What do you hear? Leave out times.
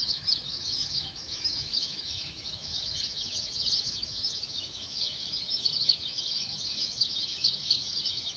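Dense, unbroken chorus of many small birds chirping, high-pitched and steady.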